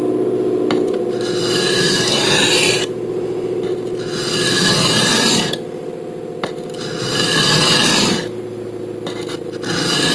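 Knife blade of CPM M4 steel drawn freehand across a coarse 325-grit DMT diamond plate, a dry gritty rasp in four slow strokes about a second and a half each, grinding the edge back to repair and reprofile it.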